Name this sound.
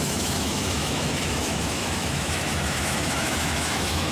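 freight train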